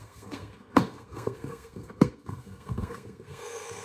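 Cardboard box being opened by hand: flaps knocking and scraping, with two sharp knocks about a second and two seconds in. Near the end, a steady rustle of cardboard and packing paper as the contents are handled.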